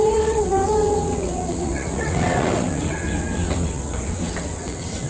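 A voice humming a slow tune in long held notes, fading out a little under halfway through, followed by a brief rustle.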